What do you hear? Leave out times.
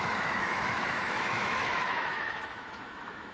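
Amtrak Acela Express electric high-speed trainset passing at speed.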